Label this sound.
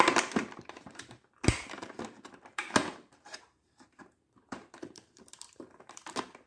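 plastic packaging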